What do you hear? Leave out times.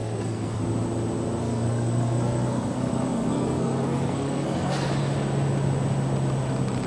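Cabin sound of a Toyota MR2 Turbo's turbocharged four-cylinder engine pulling on track.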